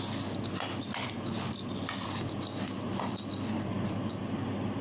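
A metal spoon stirring crisp fried chana dal with dry spice mix in a bowl: a steady rustle of the dry lentils, with several sharp clicks of the spoon against the bowl.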